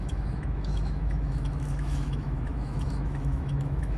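Steady low hum of an idling car, heard inside its cabin, with a few faint crunches of chewing.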